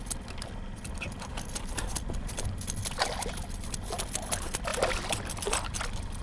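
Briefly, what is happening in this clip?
Irregular water splashing and trickling from a small jack crevalle thrashing at the surface beside a kayak.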